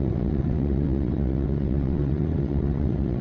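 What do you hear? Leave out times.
Steady, low cabin rumble inside an Airbus A321neo climbing out after takeoff: its Pratt & Whitney geared turbofan engines at climb power together with air rushing past the fuselage.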